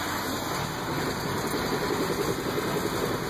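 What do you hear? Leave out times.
John Deere tractor's diesel engine running steadily under load, heard from inside the cab while it tows a stuck lorry on a chain through snow.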